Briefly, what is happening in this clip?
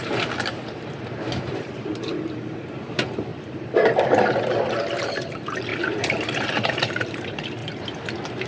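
Water dripping and splashing back into a basin as handfuls of soaked mustard greens are squeezed and wrung out by hand.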